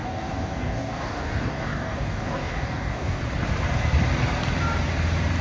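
Outdoor background noise: a steady low rumble with an even hiss, growing louder about halfway through.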